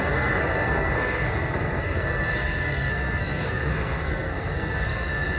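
Jet engines of an Airbus A320 running as it rolls along the runway: a steady rush of jet noise with a thin, steady high whine.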